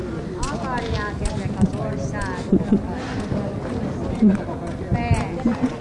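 A few scattered shoe steps on pavement, short quiet thumps a couple of seconds in and again later, as a boy tries a few dance steps, under faint background talk.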